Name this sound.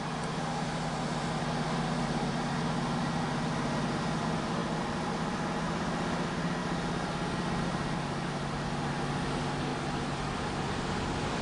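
freight train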